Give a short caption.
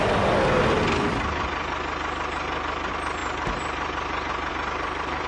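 A truck engine runs steadily with a hiss.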